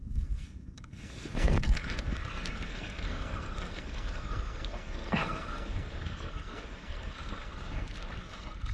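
Water splashing and trickling, with a sharp loud splash about one and a half seconds in and a smaller one about halfway through.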